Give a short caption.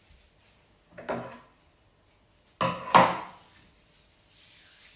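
Objects being handled on a tabletop.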